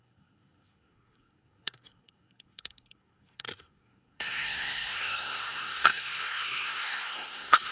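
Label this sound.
rotary tool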